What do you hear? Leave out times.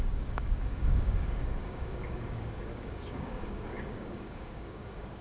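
Outdoor ambience.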